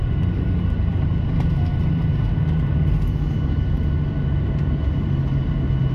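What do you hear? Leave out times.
Cabin noise of a Boeing 737-700 on its landing rollout, heard over the wing: its CFM56-7B engines and the rolling airframe make a loud, steady low rumble, with a few thin steady whines above it.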